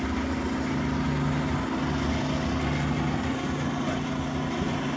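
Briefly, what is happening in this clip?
A steady mechanical hum.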